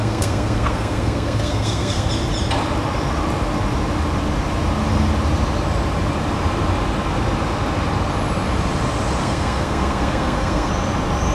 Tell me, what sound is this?
Soundscapes > Urban
Roma Rooftop EarlyMorning june2025 3
Early morning (6.30AM) on the rooftop of the Swiss Institute, Roma, june 2025. Many birds : seagulls, swifts and parrots. Movements of the crane in the nearby construction site. General rumble of the city, distant traffic. Sur le toit de l'Istituto Svizzero de Rome le matin (6h30), juin 2025. Une population d'oiseaux : mouettes, martinets, perruches. Les mouvements d'une grue, sur le site d'un chantier tout proche. Bruit de fond de la ville et trafic distant.
cityscape, parakeet, morning, field-recording, Italie, birds, swift, istituto-svizzero, italia, ambiance, construction, Roma, rooftop, seagull, crane, parrot, crows